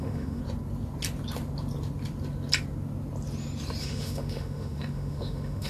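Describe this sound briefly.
Close mouth sounds of eating thin, crispy pizza: scattered crunching bites and chewing.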